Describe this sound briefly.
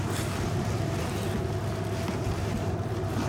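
Steady hum and hiss, with a few faint clicks.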